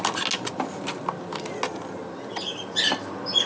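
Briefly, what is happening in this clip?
Light, irregular clicks and taps from hands handling twig sticks and a plastic glue bottle while gluing a miniature stick roof, with short high chirps scattered among them.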